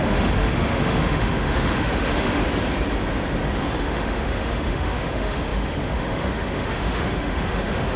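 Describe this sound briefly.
A long string of freight boxcars rolling past close by.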